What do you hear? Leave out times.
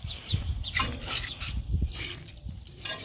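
Onions and mushrooms being stirred in a cast iron skillet over a charcoal grill, with a few sharp scrapes and knocks of the utensil against the pan. Birds chirp and call in the background, with a rapid high trill.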